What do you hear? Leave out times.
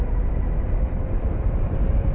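Zero SR electric motorcycle under way: a thin drive-motor whine that rises a little as it accelerates, holds steady.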